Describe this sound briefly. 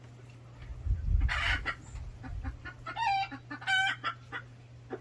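Chickens clucking.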